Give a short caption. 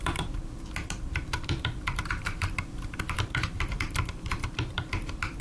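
Continuous typing on a 60% mechanical keyboard with stock, unlubed Durock T1 67 g tactile switches and SA-profile keycaps in a resin Tofu case. The keyboard sits directly on an oak desk with no mousepad, and the keystrokes come in a rapid, unbroken run with only brief thinner spells.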